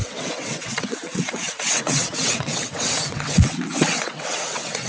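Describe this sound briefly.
A long ham knife scraping and slicing across the rind and fat of a cured ham clamped in a ham stand, in quick, repeated back-and-forth strokes.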